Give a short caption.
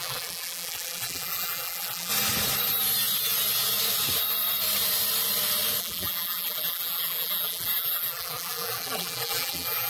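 Angle grinder with an abrasive disc grinding through a steel motorcycle sprocket clamped in a vise, a steady high-pitched grinding hiss over the motor's whine. The motor's pitch sags and recovers as the disc bites and eases off, with a few brief dips in loudness.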